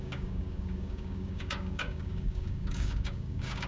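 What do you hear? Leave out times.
Hand ratchet wrench clicking in quick runs while radiator mounting hardware is worked and tightened, over a steady low rumble.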